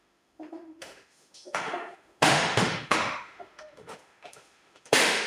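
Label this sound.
trunking cover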